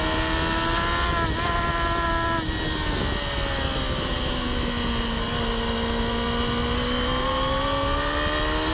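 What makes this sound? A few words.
motorcycle engine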